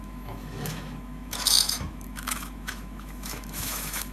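Clear plastic bag around a folded T-shirt crinkling as hands handle it and pull it open, in irregular rustling crackles, the loudest a little under two seconds in.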